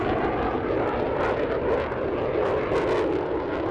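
Turkish Air Force F-16C fighter jet in display flight: steady, loud jet engine noise with repeated sharp crackles through it.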